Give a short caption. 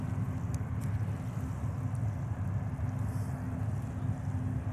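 Distant diesel freight locomotives working along a train across the river: a steady low engine drone at an even pitch, with some wind on the microphone.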